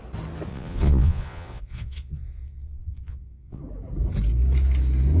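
Renault Clio's engine being started: a sudden loud catch about half a second in, then the engine running with a low steady hum that rises and falls slightly in pitch near the end.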